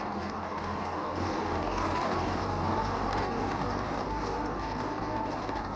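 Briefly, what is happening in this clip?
An old Dodge truck's engine and drivetrain running as it drives along, with a steady low engine note and a whine that rises and falls with speed. The sound changes abruptly at a few points where the recording switches between cameras.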